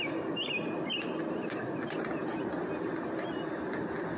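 Spade terminals being pushed onto a run capacitor's terminals by hand, two sharp clicks a little under half a second apart about one and a half to two seconds in, over a steady background rumble with a few short bird chirps.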